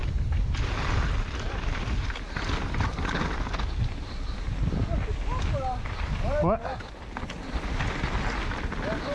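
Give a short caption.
Mountain bike descent heard from a rider-mounted action camera.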